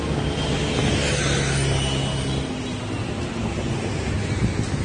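Oxelo MF500 inline skate wheels rolling over a paved sidewalk, with wind buffeting the microphone and road traffic passing alongside, loudest about a second in.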